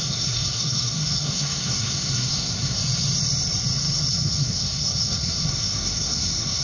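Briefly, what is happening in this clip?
Helicopter's turbine engines running on the ground with the main rotor turning before lift-off.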